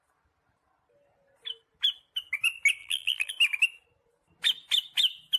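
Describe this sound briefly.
Orange-spotted bulbul singing.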